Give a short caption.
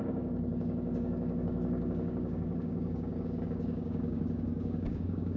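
Ford Mustang GT's V8 engine idling steadily just after being started, heard from inside the car.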